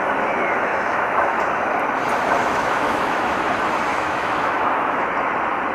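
PT INKA meter-gauge passenger coaches rolling away on the track: steady wheel-and-rail noise, with a few faint clicks of wheels over the rails in the first half.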